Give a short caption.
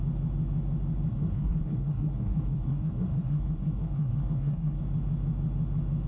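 Supercharged Ford Lightning V8 idling steadily, heard from inside the cab.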